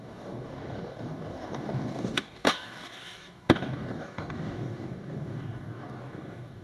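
Skateboard wheels rolling over stone paving and building up, then a pop, a loud clank as the board hits a steel handrail, about a second of metal grinding and ringing, and a hard landing about a second and a half later. The rolling noise then carries on and fades out.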